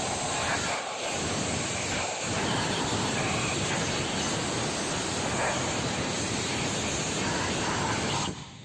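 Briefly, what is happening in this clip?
Loud, steady rushing hiss of air.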